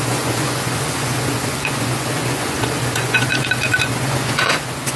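A wooden spoon tapping against a metal plate as shredded chicken is pushed off into a frying pan: a quick run of light ringing clinks about three seconds in, then a louder clatter near the end. A steady low hum runs underneath.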